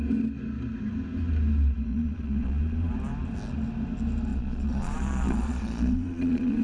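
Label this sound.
car engine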